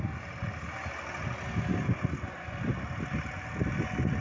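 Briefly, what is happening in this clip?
Massey Ferguson tractor's diesel engine running under load as it hauls a loaded trolley through loose sand.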